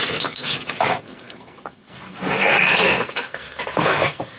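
Rustling and small knocks of handling in a small room, with a louder rustle about two and a half seconds in.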